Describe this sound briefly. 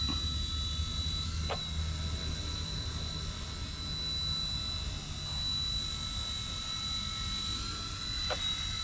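Eachine E129 micro RC helicopter in flight.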